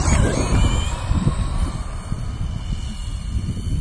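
Brushless-powered HSP Mongoose 2WD RC buggy setting off on asphalt: a burst of motor and tyre hiss in the first half-second that fades away over the next few seconds, over a steady low wind rumble on the microphone.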